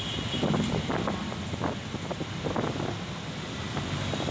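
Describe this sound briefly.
Busy city road traffic, with vehicles running and passing in a continuous noise.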